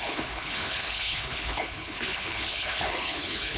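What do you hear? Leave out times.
Food sizzling in hot oil in a metal pot over a wood fire, a steady hiss, with a spoon now and then scraping and knocking against the pot as the potatoes are stirred.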